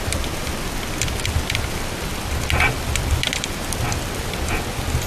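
Underwater ambience: a faint low muffled rumble of moving water, with sparse sharp clicks scattered through it, the loudest about halfway through.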